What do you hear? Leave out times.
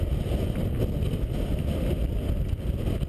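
Steady, loud low rumble of a mountain bike's tyres rolling over a gravel track, mixed with wind buffeting the GoPro HD's microphone.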